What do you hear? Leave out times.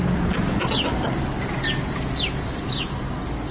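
A rooster clucking.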